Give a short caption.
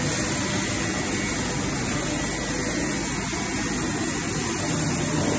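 Netplasmak Shredder-1200 plastic shredder running, cutting PVC profiles into chips: a loud, steady rushing machine noise with faint steady whines under it.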